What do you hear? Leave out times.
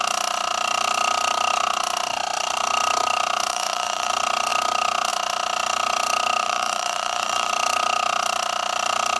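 Small laminar-flow free-piston Stirling engine generator running, its aluminium piston and magnets oscillating in a coil.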